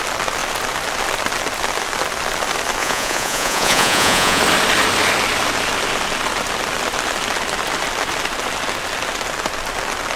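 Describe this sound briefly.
Heavy rain falling steadily, an even hiss of drops on surfaces.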